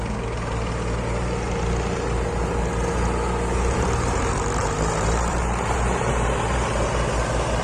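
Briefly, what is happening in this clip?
Diesel engines of Massey Ferguson tractors running hard under load as they haul a heavily laden sugarcane trolley, with a low, pulsing beat.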